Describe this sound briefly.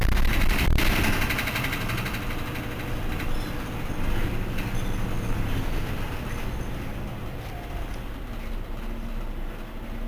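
Mercedes-Benz Citaro C2 city bus idling.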